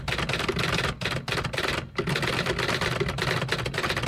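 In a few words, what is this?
typing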